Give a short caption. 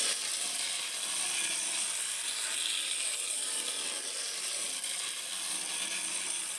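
Wind-up Capsule Plarail toy Thomas locomotive running around a loop of plastic track.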